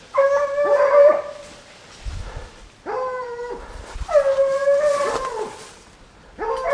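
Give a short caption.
Hunting dog baying.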